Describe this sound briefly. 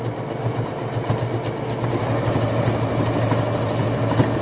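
Electric sewing machine stitching the side seam of a dish towel, running steadily with its fast, even needle strokes over the motor hum.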